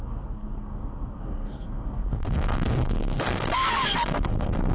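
Car's steady road rumble heard from inside the cabin. About two and a half seconds in it breaks into a very loud rushing, crashing noise as the car runs off the road onto rough ground and into brush.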